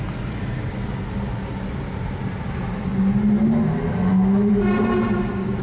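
Low traffic and road noise heard inside a moving electric car's cabin. About halfway in, a nearby car's engine note comes in: a low drone that wavers up and down and is loudest near the end.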